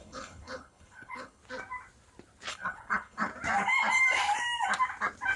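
A rooster crows once, a long call of about a second and a half starting about three and a half seconds in, over scattered short clucks and chirps from the flock.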